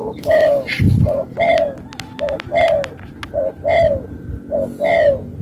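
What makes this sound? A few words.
dove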